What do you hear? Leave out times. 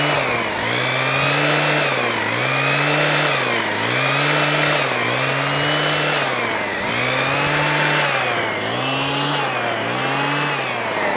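Two-stroke petrol hedge trimmer being worked along a hedge.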